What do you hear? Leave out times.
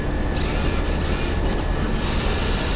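Vending machine's banknote acceptor whirring in short spells as it draws in and checks the notes.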